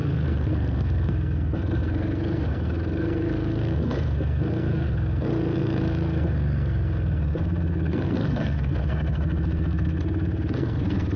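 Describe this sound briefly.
Yamaha Raptor 700R's single-cylinder four-stroke engine running under way.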